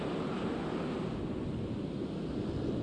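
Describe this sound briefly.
Ocean surf breaking and washing up the beach, with wind noise on the microphone.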